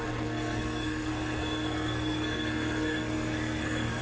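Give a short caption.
Front-end loader's engine running steadily as the machine drives along, heard from inside its cab: a constant drone with several steady tones over it.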